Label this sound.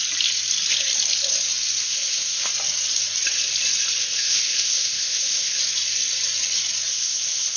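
water tap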